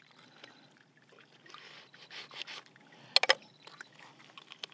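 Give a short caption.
Water trickling and splashing as a plucked duck is handled and cut at the water's edge.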